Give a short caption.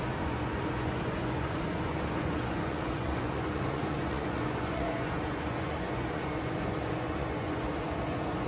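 Case IH 2388 combine harvester running steadily under load, a continuous even diesel drone with a steady hum and no change in speed.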